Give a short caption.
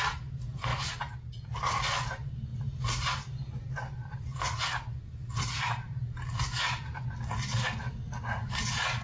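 Chef's knife cutting through cooked beef onto a plastic cutting board.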